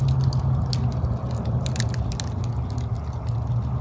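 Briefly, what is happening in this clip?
Wood logs burning in a fireplace, crackling and popping irregularly over a low, steady rumble of flame.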